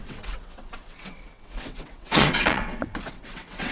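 Green steel crate frame being pried and lifted off a packing crate: a loud clanking scrape about halfway through, with smaller metal knocks before and after.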